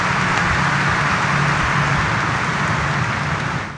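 Congregation applauding in church, an even steady clapping that cuts off suddenly near the end.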